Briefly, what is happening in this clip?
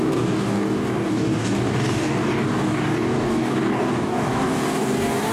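Several dirt-track race cars' engines running hard on hot laps, overlapping.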